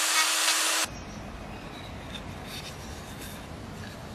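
A rotary tool fitted with a sanding drum runs with a steady whine while grinding into a wood carving. The sound cuts off abruptly about a second in, leaving a faint background hiss with a few light ticks.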